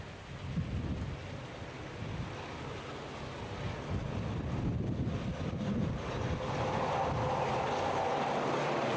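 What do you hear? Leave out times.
Diesel-hauled passenger train approaching with a low rumble.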